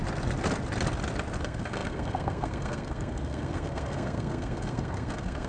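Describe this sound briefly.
City street ambience: steady traffic noise.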